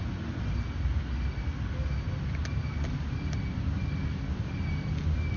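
A cat crunching dry kibble, with a few sharp crunches near the middle, over a steady low rumble of background noise.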